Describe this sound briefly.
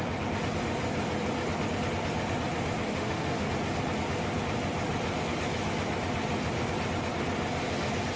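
Bandsaw sawmill machinery running steadily with no cut under way: an even engine-like hum over a low rumble.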